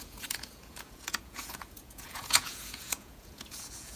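Paper and card being handled and a journal page turned: soft rustling with scattered light clicks and taps, the sharpest about two and a half seconds in.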